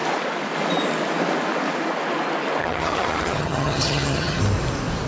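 Steady hiss of surf and wind at a beach, with a low rumble joining a little under three and a half seconds in.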